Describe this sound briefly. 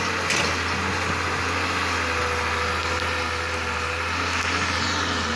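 Caterpillar E120 hydraulic excavator's diesel engine running steadily as it digs and swings to load sand.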